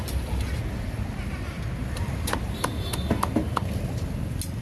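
Heavy steel cleaver chopping a roasted bird on a thick wooden chopping block: a run of sharp chops, mostly in the second half, roughly three a second, over a steady low rumble of background noise.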